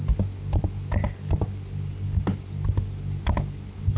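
Computer keyboard being typed on, a dozen or so faint, irregularly spaced key clicks as a word is typed, over a faint low hum.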